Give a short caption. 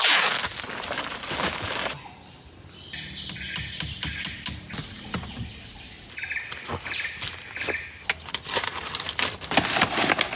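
Tropical rainforest ambience: a steady high drone of insects with occasional bird chirps. It is broken by a few sharp knocks and short rustling bursts.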